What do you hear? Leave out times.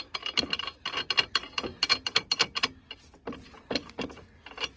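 Rapid, uneven metallic clicking and clinking from the steel parts of a hydraulic track pin press being fitted by hand: nuts run onto the threaded rods and the frame knocked against the track link.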